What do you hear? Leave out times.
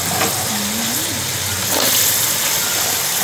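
Keema with freshly added potatoes and peas sizzling steadily in a karahi.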